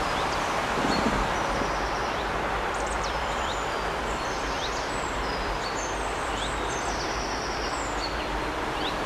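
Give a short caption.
Outdoor woodland ambience.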